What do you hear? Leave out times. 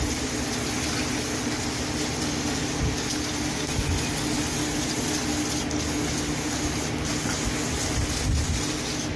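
Aerosol spray can hissing as it is sprayed onto a car's rear drum-brake hub and backing plate.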